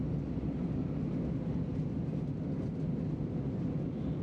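Steady cabin drone of an Airbus A320 in its climb after take-off: engine and airflow noise heard from inside the cabin, with a faint steady hum.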